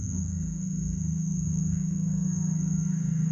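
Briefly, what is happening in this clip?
Background ambience.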